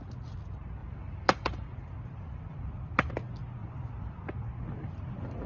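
Skateboard clacking on a concrete path: two quick pairs of sharp knocks, the second pair about a second and a half after the first, then a fainter knock. Near the end the wheels roll over the rough concrete.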